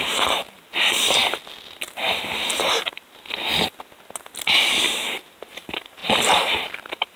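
A person chewing a mouthful of hamburger with mouth closed, close to the microphone, breathing hard through the nose in bursts of breath noise about once a second.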